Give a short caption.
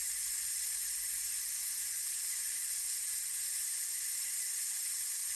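Ninja Foodi pressure cooker's release valve venting steam in a steady, loud hiss as the pressure is released manually after cooking.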